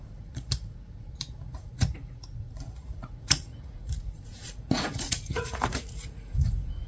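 Pen-style craft knife cutting small pieces out of a paper cutting by hand: quiet, scattered sharp clicks as the blade pierces and drags through the paper. About four and a half seconds in there is a second of paper rustling as the sheet is shifted.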